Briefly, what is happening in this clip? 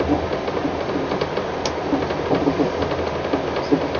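Running noise heard inside a passenger coach of a moving train: a steady rumble of the wheels on the rails, with frequent light clicks and knocks.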